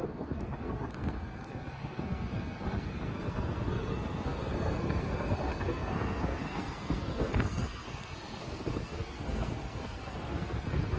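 Interstate highway traffic passing at speed: a steady rush of tyre and engine noise, with one vehicle going by loudest about seven and a half seconds in. Wind buffets the microphone.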